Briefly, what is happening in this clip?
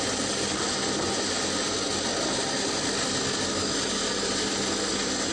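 Electric-motor-driven floating fish feed extruder running steadily, a constant mechanical noise with a steady high whine.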